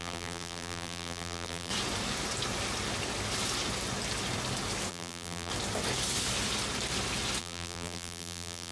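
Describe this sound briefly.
Chicken liver frying in hot oil in a nonstick frying pan: a steady sizzle.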